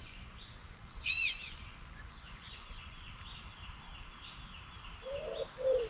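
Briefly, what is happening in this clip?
Small birds singing.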